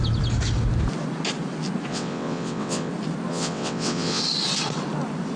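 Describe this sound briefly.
Tennis rally: the sharp knocks of racket strings striking the ball and the ball bouncing.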